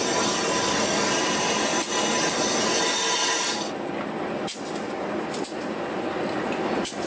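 Compressed air hissing at a train's brake-hose coupling as the hoses between the locomotive and the first carriage are joined. The hiss cuts off about three and a half seconds in, leaving a steady rush with a few light metal clicks.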